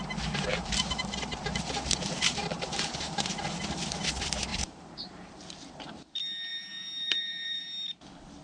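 Rustling and small clicks of footsteps through grass, then, after a break, a metal detector's steady high-pitched beep held for about two seconds, the signal of a metal target in the ground.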